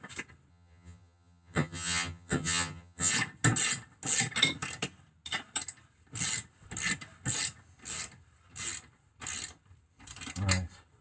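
Hand ratchet clicking through short back-and-forth strokes, about two a second with a brief pause midway, as it turns a nut on a rear brake and hub assembly.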